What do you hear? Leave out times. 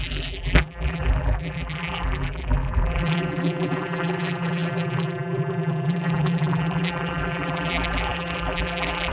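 Copenhagen Suborbitals TM65 liquid-fuel rocket engine, burning ethanol and liquid oxygen, igniting on a static test stand.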